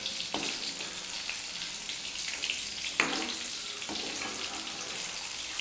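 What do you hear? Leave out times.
Egg-coated fish cutlets deep-frying in hot oil in a metal kadai, a steady sizzle. A few clinks of a metal slotted spoon against the pan cut through it as the cutlets are turned.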